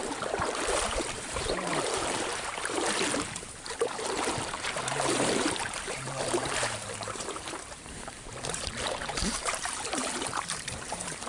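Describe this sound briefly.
River water splashing and sloshing in irregular surges as a hooked fish thrashes at the surface and is scooped into a landing net.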